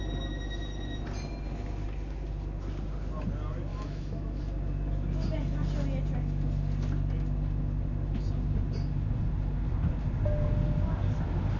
interior train underground metro subway enters station, bridge, cutting, tunnel
moving, above-ground, overground, subway, tunnel, travel, railway-bridge, rail-bridge, travelling, metro, cutting, light-rail, train, tube, station, interior, field-recording, underground